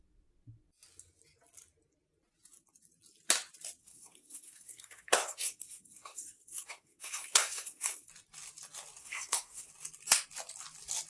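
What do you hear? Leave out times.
Kitchen preparation sounds.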